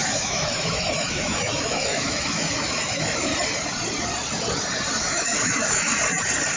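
Steady rush of a small waterfall pouring into a rock pool.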